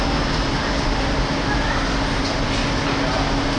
hamm, bahnhof, gleis 5, ansage
auf den bahnhofgleisen am frühen abend, eine zugansage
soundmap nrw:
social ambiences, topographic field recordings